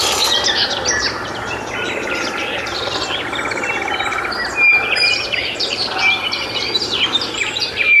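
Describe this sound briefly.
Songbirds singing in a spring dawn chorus: many chirps, whistled notes and fast trills of rapidly repeated notes.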